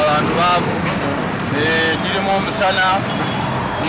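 A man speaking in an interview, over a steady background noise.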